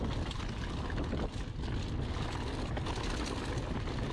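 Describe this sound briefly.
Mountain bike riding fast downhill on loose, dry dirt: steady wind rush and buffeting on the handlebar-mounted camera's microphone over the rumble and crunch of the tyres on the gravel trail.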